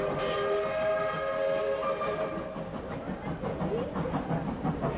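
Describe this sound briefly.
Queensland Rail BB18¼ class steam locomotive 1079 working past with a steady, rapid rhythm of exhaust beats.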